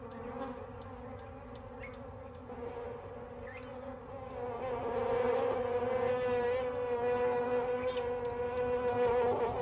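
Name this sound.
bees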